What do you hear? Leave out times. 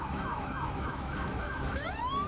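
Emergency vehicle sirens.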